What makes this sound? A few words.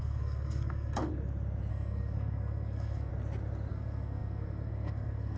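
car engine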